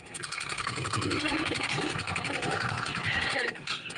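A chapaka, a table-mounted reciprocating saw blade, cutting through MDF board with a rapid, even chatter of strokes. The cutting briefly eases near the end.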